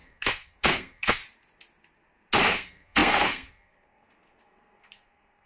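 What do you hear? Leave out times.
Golden Eagle AR-15 gas blowback airsoft rifle firing single shots, each a sharp crack with the bolt's blowback.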